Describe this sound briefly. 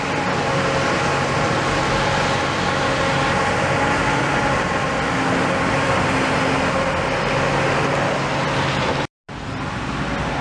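The diesel engine of a demolition excavator running steadily, a continuous pitched hum over a rumbling haze.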